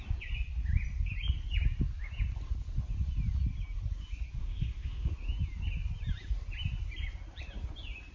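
Several birds chirping in quick, short calls throughout, over a low, uneven rumble.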